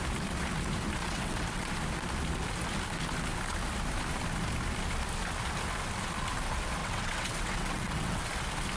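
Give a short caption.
Steady rain pattering on several kinds of surfaces during a thunderstorm, with dense fine drop ticks and a steady low rumble underneath.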